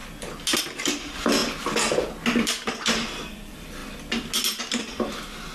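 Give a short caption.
Irregular metallic clinks and clacks from a Rabaconda manual motorcycle tire changer as its mounting bar is worked around a BMW GS cross-spoked wheel, levering the new tire's bead onto the rim.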